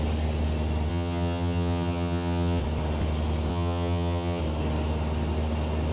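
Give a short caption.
Steady drone of a light high-wing airplane's engine and propeller heard from inside the cabin in flight: a strong low hum under an even rushing hiss.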